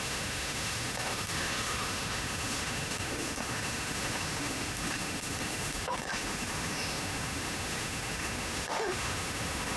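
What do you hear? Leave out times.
Wood fire crackling with scattered sharp pops under a pan of simmering eel soup.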